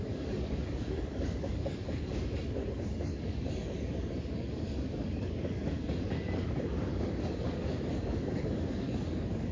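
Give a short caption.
Freight train's boxcars and covered hopper cars rolling steadily past at close range, a continuous rumble of steel wheels on the rails.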